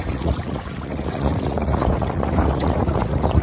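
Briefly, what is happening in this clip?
Water rushing and churning through a breach in a beaver dam, with a heavy low rumble that suggests wind buffeting the microphone.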